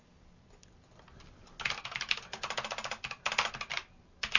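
Typing on a computer keyboard: a few faint clicks at first, then rapid keystrokes from about two seconds in, a short pause, and another quick burst near the end.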